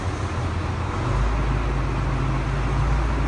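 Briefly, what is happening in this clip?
Engine of a heavy lifting machine running.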